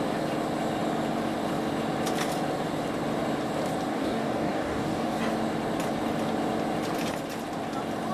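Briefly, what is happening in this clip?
Chairlift machinery running with a steady mechanical hum at the loading station, with a few sharp clicks and knocks from the moving chairs and equipment.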